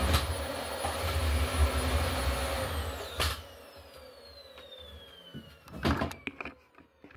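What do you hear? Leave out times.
A 2008 Dyson DC25 Animal ball upright vacuum cleaner runs steadily with a thin high whine, with occasional clicks and knocks as it is pushed over the floor and rug.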